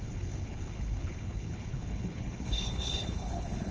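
Distant low rumble of an Airbus A321-211's jet engines at take-off power as it lifts off, steady throughout. Two short, high-pitched beeps sound close together about three seconds in.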